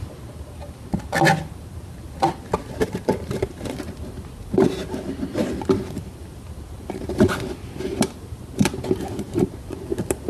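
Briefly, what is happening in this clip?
Hollow 3D-printed plastic ukulele parts handled and fitted together by hand: scattered light knocks, taps and scraping of plastic against plastic.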